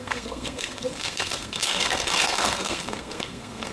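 Foil wrapper of a trading-card pack crinkling and tearing as it is handled and opened by hand, the crackle busiest about two seconds in.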